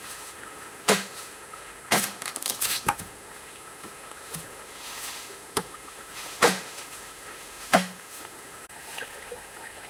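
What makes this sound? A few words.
chopping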